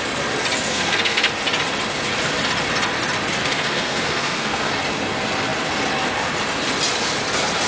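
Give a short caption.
Freight train of coal hopper cars rolling past: a steady rumble and rattle of steel wheels on the rails, with a few louder knocks along the way.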